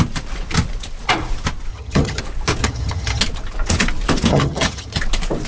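Irregular wet slaps and knocks of cod flopping and being handled against aluminum fish bins and deck, several hits a second.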